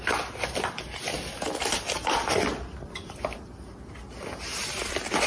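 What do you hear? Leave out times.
A dog tearing open LEGO packaging with its teeth and paws: cardboard ripping and plastic bags of bricks crinkling, in a dense run of irregular rustles and sharp snaps.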